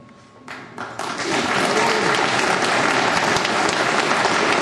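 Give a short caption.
Audience applause after a choral performance.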